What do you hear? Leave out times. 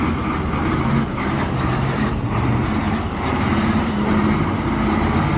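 KamAZ dump truck's diesel engine running hard and revving as the truck drifts in circles on ice, its engine note rising and falling.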